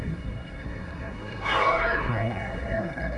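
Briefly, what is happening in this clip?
A church bell tolling slowly.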